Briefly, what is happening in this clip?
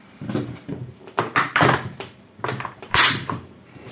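Sharp metallic clicks and clacks from a Norinco Type 56 AK-47 rifle being handled on a table, a few separate loud ones with quiet gaps between. One of the last sharp clicks comes as a curved magazine is seated and locks into the magazine well.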